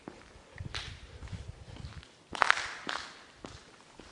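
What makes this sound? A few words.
footsteps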